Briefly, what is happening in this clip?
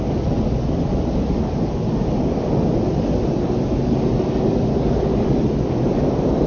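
Tokyu 5050-4000 series train with Hitachi IGBT VVVF inverter accelerating away from a station, a low rumble of traction motors and wheels on rail growing steadily louder.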